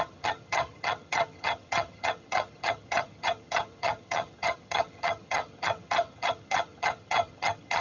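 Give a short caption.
Timer clock ticking steadily.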